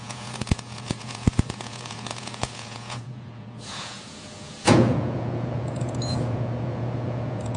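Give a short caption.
Welding arc crackling and sizzling over a steady electrical hum, in two long stretches with short gaps between.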